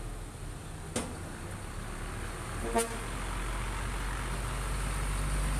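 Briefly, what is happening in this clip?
Nissan Diesel CWM330 tractor unit's diesel engine pulling a container trailer past at low speed, growing louder as it comes close.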